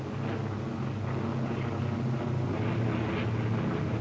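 Piston aircraft engines droning in flight, a steady low drone that swells slightly.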